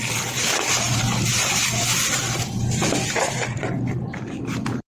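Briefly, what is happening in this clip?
Plastic packaging rustling and crinkling as grinder parts are handled in a cardboard box.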